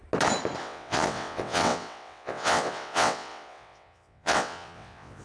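Handgun firing six shots at an irregular pace over about four seconds, each a sharp crack with a short ringing tail.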